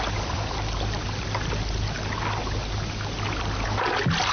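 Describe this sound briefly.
Gentle water noise under the steady hiss and low hum of an old film soundtrack.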